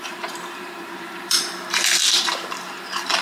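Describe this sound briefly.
Biting into and crunching a crispy fried egg roll.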